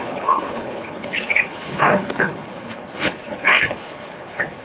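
Styrofoam packing blocks squeaking and scraping as they are worked off a boxed welder: a few short squeaks, the loudest about two seconds in.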